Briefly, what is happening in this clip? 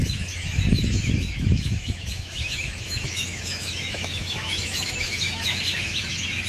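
A large flock of American robins calling, a dense, continuous chorus of chirps from many birds at once.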